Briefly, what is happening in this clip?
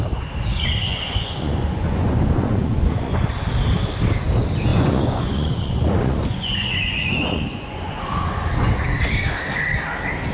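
Indoor rental go-kart driven hard, heard from on board: a steady, loud running rumble.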